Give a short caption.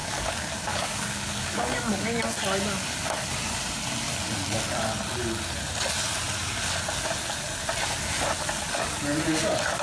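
Metal spoon stirring a wet mix of mushrooms, spinach and minced meat in a pan over a steady sizzle, with sharp scrapes and taps of the spoon against the pan in bursts.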